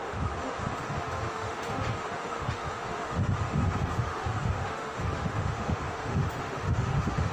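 Steady fan-like background hum with a low, uneven rumble, and a few faint chalk strokes on a blackboard as a word is written.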